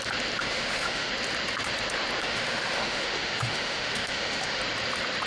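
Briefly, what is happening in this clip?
Hands mixing raw chicken pieces into a butter, sour cream and spice marinade in a glass bowl: faint wet squishing with scattered small clicks over a steady hiss.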